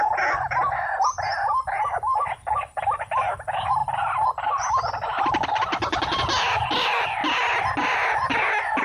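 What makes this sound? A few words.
waterhen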